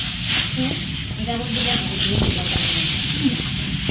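Dry rice straw rustling and swishing as it is scooped up and gathered by the armful, with a few louder swishes.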